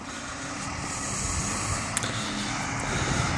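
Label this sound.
truck engine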